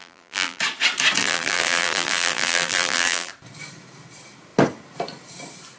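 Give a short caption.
Bosch cordless drill-driver driving long deck screws into red cedar stool parts in repeated bursts.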